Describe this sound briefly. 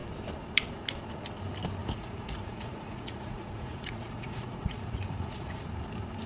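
Close-miked chewing and mouth sounds of a person eating rice and curry by hand, with frequent small sharp clicks throughout.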